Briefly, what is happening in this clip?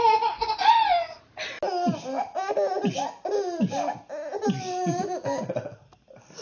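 Hearty laughter in repeated bouts.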